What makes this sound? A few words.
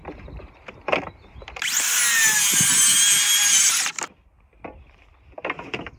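track saw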